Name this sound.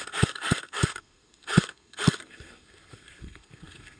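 airsoft gun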